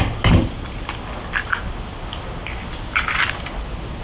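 An egg tapped hard against the rim of a mixing bowl, two sharp cracks close together, followed by faint clicks and crunches of eggshell being handled.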